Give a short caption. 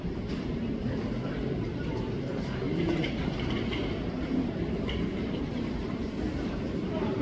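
Steady low rumble of airport ambience, with faint voices now and then.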